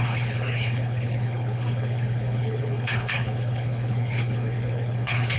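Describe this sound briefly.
Long metal spoon stirring a large stainless-steel stockpot.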